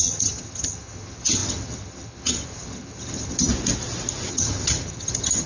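Steel pliers clicking and scraping against a winch hook's metal retaining pin as it is bent into place: an irregular string of sharp metal clicks and ticks.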